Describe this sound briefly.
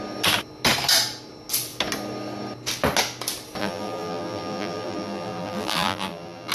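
Laser-cut parts clicking and clattering as they are picked out of a laser cutter's metal honeycomb bed and set down, over a steady machine hum.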